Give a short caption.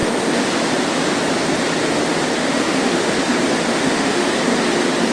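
Rain falling, a steady even hiss that does not change.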